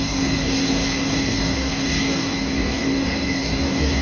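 Electric double-deck commuter train running slowly: a steady low rumble with an even hum and several high steady whining tones.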